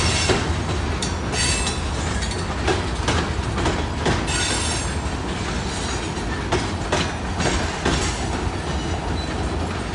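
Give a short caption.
Freight cars (tank cars, hoppers, a coil car) rolling past on the rails with a steady rumble and frequent clacking of wheels over rail joints.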